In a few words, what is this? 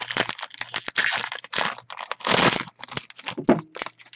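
card pack wrapper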